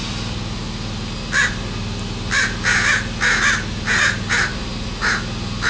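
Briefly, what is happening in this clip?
Crows cawing over and over, in quick runs of short caws with brief pauses between runs: territorial calls from crows nesting in the yard.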